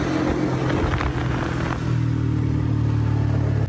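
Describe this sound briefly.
ATV engine running under way, its pitch stepping up and down as the speed changes, with wind rushing over the microphone.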